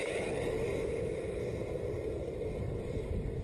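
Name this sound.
jet turbine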